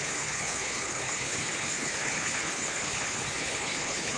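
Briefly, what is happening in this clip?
Steady road traffic noise from vehicles, among them a heavy truck, driving past on a road.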